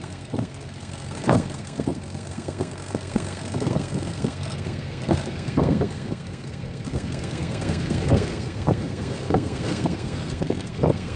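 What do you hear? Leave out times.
Mercedes-Benz LO 814 minibus (Marcopolo Senior body) driving at a steady pace, its diesel engine droning low while the body and fittings rattle and knock over and over.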